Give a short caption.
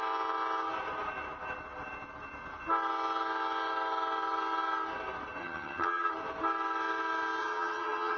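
Freight train approaching.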